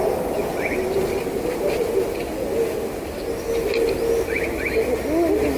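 City street ambience: a low steady hum of distant traffic, with small birds chirping now and then.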